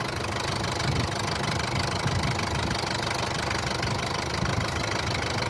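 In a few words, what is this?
chainsaw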